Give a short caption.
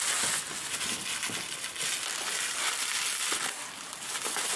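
Plastic bubble wrap crinkling and crackling in irregular bursts as it is handled and unwrapped from a box by hand.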